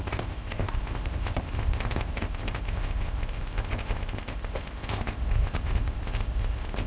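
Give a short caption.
Rain falling on a car's windshield and roof, heard from inside the car: a steady hiss with many individual drops clicking on the glass.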